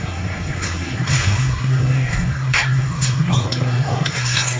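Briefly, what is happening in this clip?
Restaurant dining-room sounds: cutlery and crockery clinking sharply a few times over a steady low hum and background chatter.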